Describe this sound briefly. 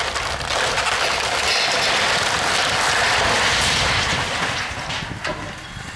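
Old timber-frame barn with a metal roof collapsing as tractors pull it down.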